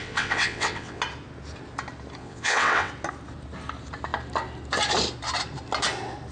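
Metal clinks and clatter of a transmission parking brake's steel brake shoes being handled and seated against the backing shield, with a louder clatter about three seconds in.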